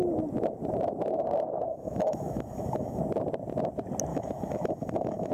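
Choppy seawater sloshing and splashing against a camera at the water's surface, with wind on the microphone, a dense rushing wash full of small splashes and clicks.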